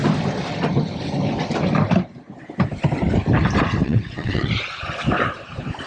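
Wind buffeting the microphone and water rushing in the wake of a sailboat under way, uneven and gusty, with one sharp knock about two seconds in.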